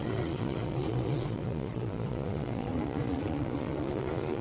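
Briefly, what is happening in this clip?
A field of stock car engines running hard around the track, their pitch rising and falling as cars accelerate and pass.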